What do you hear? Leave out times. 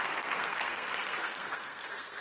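Audience applauding.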